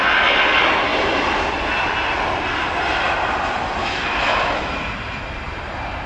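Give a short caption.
Jet engines of an S7 Airlines twin-jet airliner at takeoff power during the takeoff roll: a loud rushing noise with high whining tones that fades steadily as the plane moves away down the runway.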